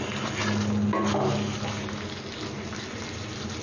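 Thick chicken curry masala sizzling faintly in a kadai as it fries, with one short spatula scrape against the pan about a second in.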